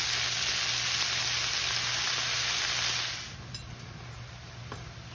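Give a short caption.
Sliced sausage frying in hot oil in a skillet, a steady sizzle that starts suddenly as the pieces are tipped into the pan.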